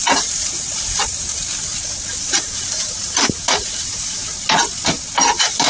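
Chopped onion, capsicum and tomato sizzling in butter on a flat tawa, with a spatula scraping and tapping against the pan as the vegetables are stirred; the scrapes come in a quick bunch near the end.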